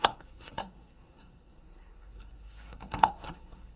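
A few short, sharp knocks and clicks of a cluster of oyster mushrooms being handled and pulled apart on a plastic cutting board: three in the first second, then a pair about three seconds in.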